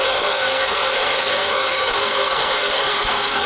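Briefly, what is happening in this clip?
Electric stone saw running with its wet blade cutting through a rough stone pressed against it by hand: a steady, loud high-pitched hiss over the motor's constant hum.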